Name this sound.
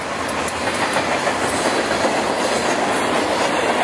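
freight train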